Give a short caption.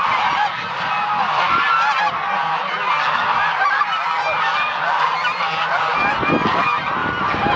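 A large flock of domestic geese, mostly grey and white, honking continuously, with many calls overlapping into a steady, unbroken clamour.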